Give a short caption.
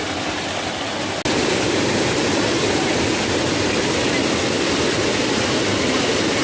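Waterfall: a steady rush of falling water.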